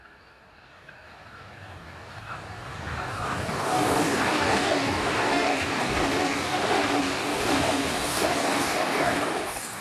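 SBB RABe503 'Astoro' (ETR610) electric tilting train approaching and passing close at speed. Its wheels and rails build up over a few seconds to a loud rush with a rhythmic clatter of the wheelsets, then drop away near the end.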